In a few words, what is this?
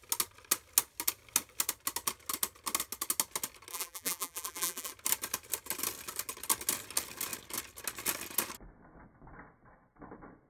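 spinning top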